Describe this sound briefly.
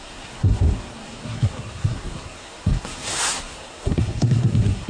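Cat purring in low, pulsing rumbles that come and go in two stretches while one cat grooms the other, with a few soft thumps between them.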